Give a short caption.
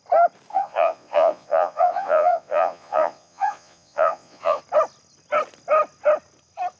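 Beagle hound giving tongue while running a rabbit's track.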